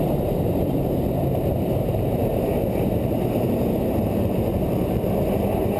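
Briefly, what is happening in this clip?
2007 Ski-Doo Rev 440 snowmobile's two-stroke twin engine under way, its pitch rising and falling several times as the throttle is opened and eased off.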